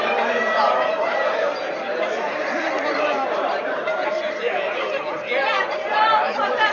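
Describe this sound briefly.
Onlookers chattering: several people talking at once, indistinct, with a steady hum underneath.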